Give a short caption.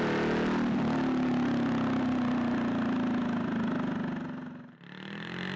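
Loud modified 16 hp garden tractor engine run flat out while pulling a weight-transfer sled.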